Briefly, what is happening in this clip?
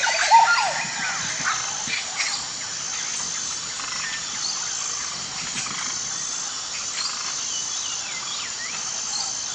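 Rainforest ambience: a steady, pulsing high insect drone with frogs and birds chirping throughout.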